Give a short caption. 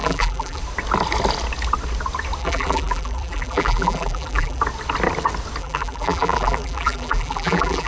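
Kayak paddling: paddle blades dipping and splashing at an irregular pace, with water dripping and lapping against the hull over a low steady rumble.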